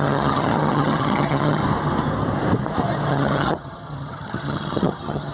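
Car engine and road noise heard from inside a moving car's cabin. About three and a half seconds in it cuts off suddenly with a click, leaving a quieter background with another click near the end.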